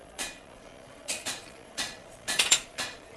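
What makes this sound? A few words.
metal clinking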